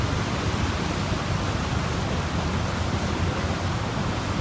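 Steady rush of river water pouring through two open dam spillway gates, the river running high after heavy rain.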